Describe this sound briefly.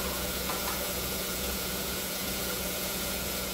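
A fork lifting ramen noodles out of a metal pot.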